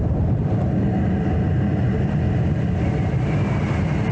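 Steady wind rushing over the microphone while descending under an open parachute canopy: a constant low rumble with no break.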